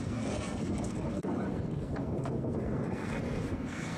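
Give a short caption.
Ford Crown Victoria Police Interceptor's V8 engine being revved hard as the car is thrashed around a loose dirt field. The engine note climbs and drops over and over as the car accelerates and slides.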